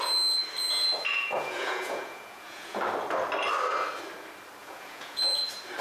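Trainers landing and scuffing on a wooden floor during a fast workout exercise, in several short bursts, with two brief high squeaks.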